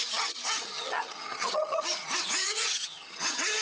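Small two-stroke nitro glow engine (O.S. .21) of a radio-controlled monster truck revving up and down over and over, its high whine rising and falling in pitch as the truck is throttled on and off.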